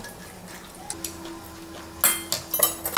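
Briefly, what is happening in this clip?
Metal spoon and chopsticks clinking and tapping against plastic food containers and dishes: a scattering of light clicks.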